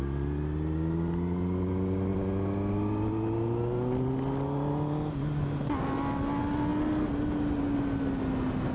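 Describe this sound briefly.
Kawasaki ZX-10R's inline-four engine under way.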